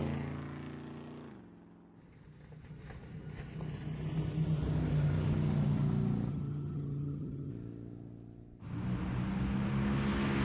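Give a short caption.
Car engines revving and driving past, with the loudness swelling and fading as they approach and move away.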